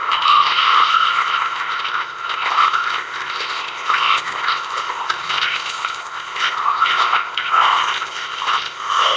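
Crispy coating of McDonald's fried chicken crunching and crackling as pieces are torn apart and bitten. The crunching comes in uneven bursts about once a second.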